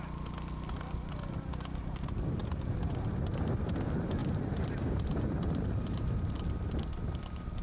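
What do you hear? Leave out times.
Hooves of racing horses clattering rapidly on an asphalt road as they pull light two-wheeled racing sulkies at speed.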